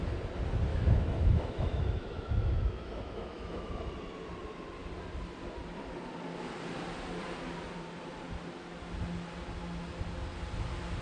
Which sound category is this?
Sound effects > Vehicles